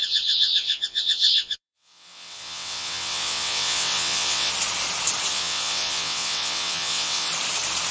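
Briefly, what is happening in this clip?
Birds chirping and trilling rapidly.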